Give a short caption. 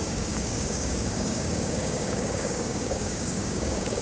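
Wind rumbling and buffeting on a handheld camera's microphone while walking, over a steady high hiss.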